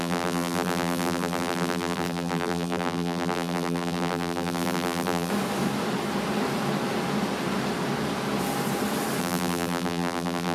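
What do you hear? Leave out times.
A fan or blower motor running steadily: an even rush of air noise with a faint steady whine.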